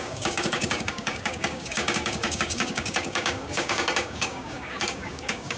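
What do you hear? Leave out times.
Two metal spatulas rapidly chopping and tapping ice cream on the frozen steel plate of a rolled ice cream machine.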